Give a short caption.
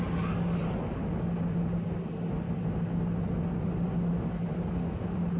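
Heavy diesel truck engine heard from inside the cab, running steadily on a long mountain descent, with its turbo audible. A few brief hissing whooshes rise over it several times.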